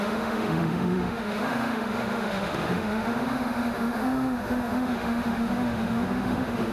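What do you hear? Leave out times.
FreeX Skyview quadcopter's motors and propellers whirring in flight, heard close up through the onboard action camera. The pitch wavers up and down as the throttle changes.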